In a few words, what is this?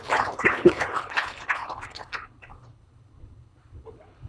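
applause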